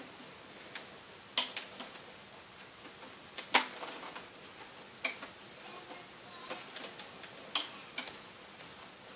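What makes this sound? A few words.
loom tool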